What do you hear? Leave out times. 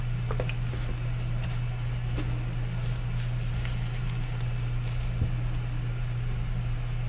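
Steady low hum of room tone with faint taps and rustles of gloved hands handling a paint bottle and tilting a canvas.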